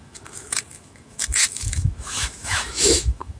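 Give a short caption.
Irregular crunching and rustling of snow, ice and a jacket sleeve as a small winter fishing rod is picked up from the ice beside the hole, with low knocks and rumble from handling the phone.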